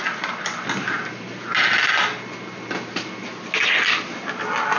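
Glass marbles and hard plastic marble-run pieces clattering: two short rattling bursts about two seconds apart, with light clicks between.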